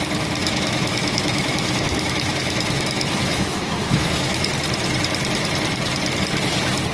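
Industrial single-needle lockstitch sewing machine running steadily at sewing speed, with a fast, even stitching rhythm, as it sews red webbing tape folded by a single-fold piping folder onto fabric.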